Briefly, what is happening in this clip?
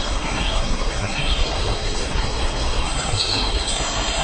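Nature ambience: birds chirping and calling in short, irregular bursts of high chirps and quick falling sweeps over a steady background hiss.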